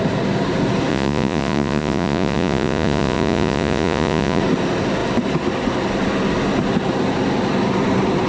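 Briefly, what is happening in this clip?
Motorbike-powered rail cart (a San Cipriano 'brujita') riding along the railway track: a steady engine drone mixed with the rumble and clatter of wheels on the rails.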